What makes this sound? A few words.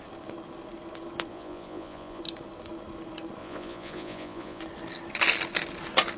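oil lantern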